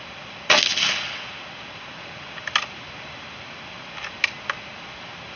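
A single shot from an Umarex Gauntlet .22 PCP air rifle: a sharp crack about half a second in with a short ringing tail. A few quieter metallic clicks follow as the bolt is cycled to load the next pellet from the magazine.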